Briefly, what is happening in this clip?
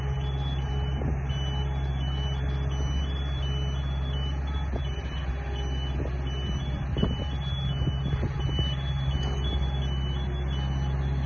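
Skyjack SJ46JRT articulating boom lift's engine running steadily while the boom is operated, with its motion alarm beeping in a regular, high-pitched on-off pattern.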